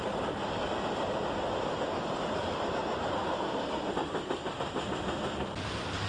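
N-scale model double-stack container train rolling past on a curve: a steady rolling rumble of the cars' wheels on the track, with a run of rapid clicks over rail joints past the middle.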